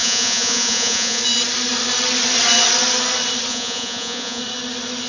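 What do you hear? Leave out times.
MJX Bugs 6 quadcopter running on swapped-in brushless Bugs 3 motors, its propellers giving a steady, insect-like buzzing hum as it lifts off and flies.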